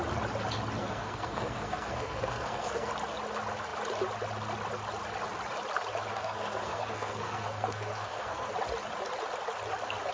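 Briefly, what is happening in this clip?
Shallow creek running over rocks: a faint, steady rush of flowing water.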